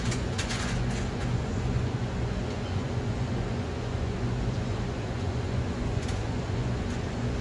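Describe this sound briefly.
Steady low machine hum of kitchen equipment running.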